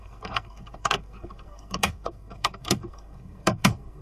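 Plastic trim strip above a Toshiba Satellite L650 laptop's keyboard being pushed down, its clips snapping into place in a string of sharp clicks, about eight, spaced irregularly.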